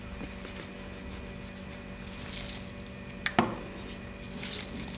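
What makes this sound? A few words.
lipstick on paper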